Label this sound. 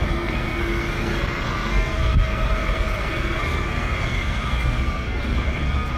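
street ambience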